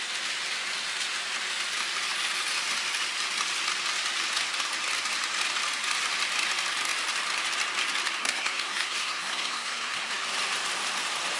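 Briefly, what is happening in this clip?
Battery-powered Plarail toy trains running on plastic track.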